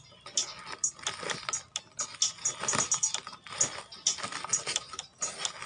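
Black plastic bag wrapping crinkling and crackling in irregular bursts as hands pull at it and cut it open with scissors.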